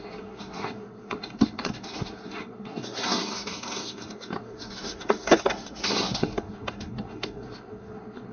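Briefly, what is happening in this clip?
Rustling and sharp clicks of hands handling equipment and cabling.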